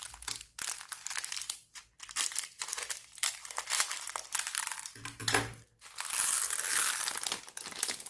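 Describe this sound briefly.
Crinkling and crackling of a clear plastic bag packed with plastic beads as hands squeeze and work it open.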